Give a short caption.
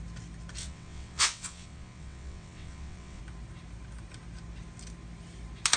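Small metallic clicks of an Allen key and tiny screws being worked out of a tool's housing.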